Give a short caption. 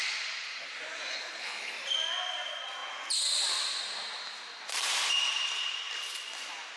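Badminton rally in a hall.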